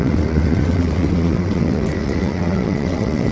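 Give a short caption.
Steady cabin noise inside the Haramain high-speed train: a low rumble and hum under a faint, even high whine.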